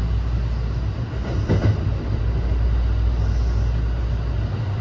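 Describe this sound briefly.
Interior running sound of a JR West 321 series electric train, heard inside the unpowered trailer car Saha 321-31: a steady low rumble of wheels on rail that swells and eases, with a few sharp clicks.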